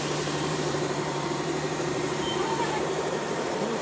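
Large floor-cleaning robot running, a steady motor whir and hum over a hiss of noise, with the low hum fading near the end.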